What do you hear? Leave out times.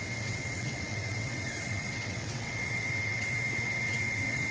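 Three-layer laminating air bubble film machine running in production.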